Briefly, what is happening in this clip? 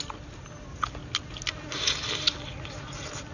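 Close-up mouth sounds of eating cooked fish head: chewing and crunching on the bones.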